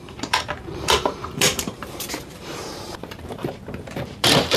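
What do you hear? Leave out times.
Tools being handled.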